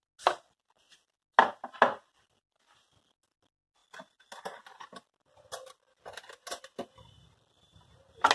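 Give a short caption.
Hands handling a Hikvision DVR's sheet-metal case.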